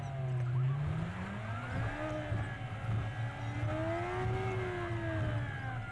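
Vehicle engine and road noise, sped up with the fast-forward playback. The engine tones glide slowly up and down in pitch over a steady low hum.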